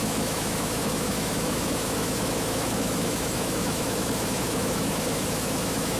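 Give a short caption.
Rolls-Royce Merlin supercharged V12 aero engine running steadily and loud through its open exhaust stubs.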